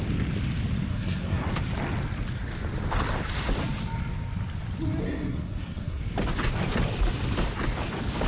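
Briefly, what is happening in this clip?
Wind buffeting the microphone with water slapping and splashing against a windsurf board as it sails through chop.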